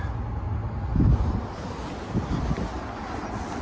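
Wind rumbling over a handheld phone microphone outdoors, a steady low noise with a brief louder low bump about a second in.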